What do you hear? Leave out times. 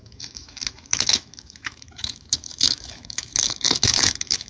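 Clear plastic tape being peeled and crumpled off the joint of a taped model airplane wing: irregular crinkling and crackling with many sharp ticks.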